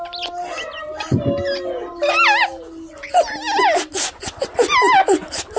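Newborn black and tan Pomeranian puppy whimpering: several short, high, wavering squeaks, with a faint steady whine early on and small clicks in the second half.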